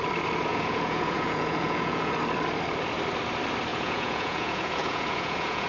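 Sterling truck's Caterpillar diesel engine idling steadily.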